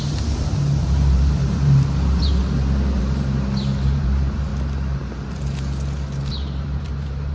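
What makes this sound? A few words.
traffic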